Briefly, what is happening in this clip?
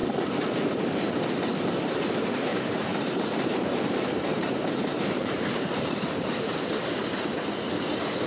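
Bombardier R142 subway cars passing close by on the tracks.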